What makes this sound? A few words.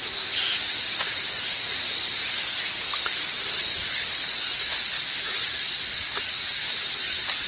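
insects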